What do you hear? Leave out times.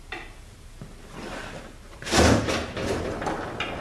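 Metal clunks and scraping from a Honda BAYA five-speed automatic transmission case being worked loose where it is stuck on its dowels. Several separate knocks.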